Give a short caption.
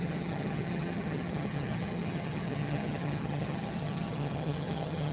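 A steady low rumble of idling vehicle engines, with faint whining tones above it.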